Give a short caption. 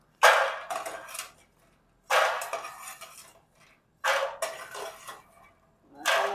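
Toasted cacao beans being scraped and pushed across a metal pan with a plastic spatula during dry-roasting.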